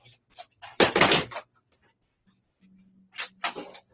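A plastic sliding paper trimmer being handled on a wooden tabletop: a burst of knocks and rattling about a second in as it is set down, and another near the end as paper is lined up in it.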